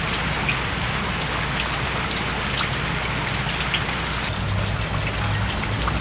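Steady rain falling on wet ground and water, an even hiss scattered with small drop ticks. A faint low hum comes in about four and a half seconds in.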